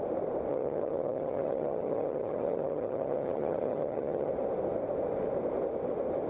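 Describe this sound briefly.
Steady, muffled rush of airflow mixed with the electric motor and propeller of a Raptor 1600 FPV model airplane in flight, heard from on board.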